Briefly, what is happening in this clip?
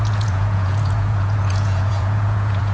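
Eating with the fingers: fingers squishing and mixing rice with fish curry on a plate, and soft chewing and mouth smacks, heard as scattered small clicks. A steady low hum runs underneath throughout.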